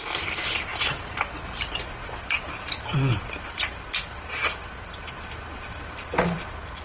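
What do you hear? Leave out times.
Eating fried chicken by hand close to the microphone.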